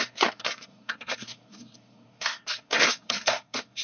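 A tarot deck being shuffled by hand: a run of quick, irregular card snaps and flicks, with a brief lull about halfway. The deck is hard to shuffle.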